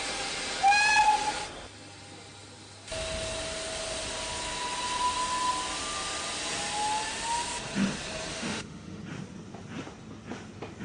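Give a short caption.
Steam locomotive hissing at a standstill.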